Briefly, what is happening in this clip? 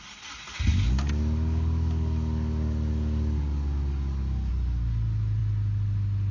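2000 Subaru Outback's boxer engine cranked and started.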